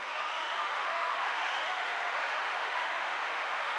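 Applause with some faint cheering, steady for about four seconds and cutting off near the end.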